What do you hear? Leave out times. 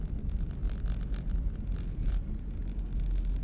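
An old car driving, heard from inside its cabin: a steady low engine and road rumble with frequent short clicks and rattles.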